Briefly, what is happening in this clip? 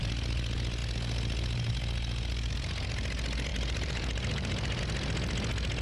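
Verner 3V three-cylinder radial engine running steadily on a ground run.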